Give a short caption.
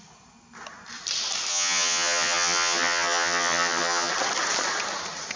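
Audience applauding.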